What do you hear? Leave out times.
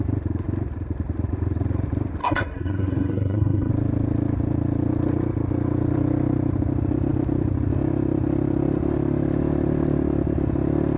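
Crossfire HJ250 dirt bike engine running steadily under way.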